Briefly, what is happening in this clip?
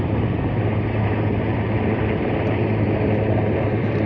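Helicopter hovering at a distance: a steady, unchanging drone with a low hum underneath.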